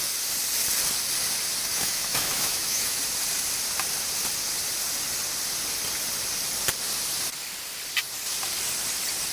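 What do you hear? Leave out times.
Handheld gas torch flame hissing steadily as it melts gold in a small clay crucible.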